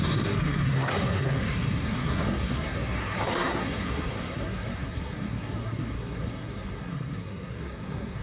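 Road traffic going by, with one vehicle's engine hum fading out about one and a half seconds in, then a steady rumble. Two sharp clicks stand out, about a second in and about three and a half seconds in.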